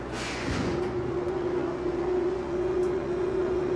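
Hawker Siddeley H5 subway car starting to pull out of a station: a brief hiss about half a second in, then a steady hum sets in over the rumble of the car getting under way.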